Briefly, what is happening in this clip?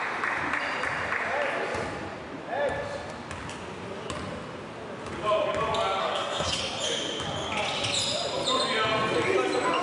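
Basketball bouncing on a gym's hardwood floor during play, with the shouts and talk of players and spectators echoing in a large hall.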